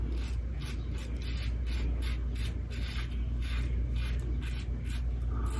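Double-edge safety razor scraping through lathered stubble in short strokes, about three a second, faint.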